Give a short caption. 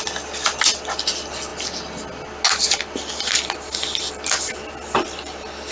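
Trading cards being handled and slid into thin clear plastic sleeves: irregular soft rustles and crinkles with sharp little clicks.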